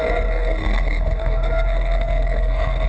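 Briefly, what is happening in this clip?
BMW's engine heard from inside the cabin, driven hard on track, its revs climbing and falling again several times with gear changes over a steady low road rumble.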